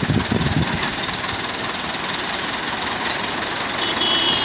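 Diesel engines of a Massey Ferguson 240 tractor and a wheel loader running steadily, with a short burst of loud low rumbling within the first second.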